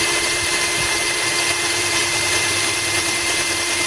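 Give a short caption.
Genesis cordless drill running steadily at an even speed, its bit grinding into a glass bottle under a trickle of cooling water from a garden hose.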